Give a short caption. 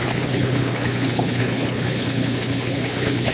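Toyota FJ Cruiser's 4.0-litre V6 engine running steadily as it climbs a rocky dirt trail, heard from inside the cab, with a few sharp knocks and rattles from the rough track.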